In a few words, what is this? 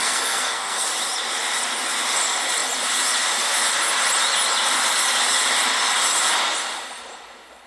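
water splash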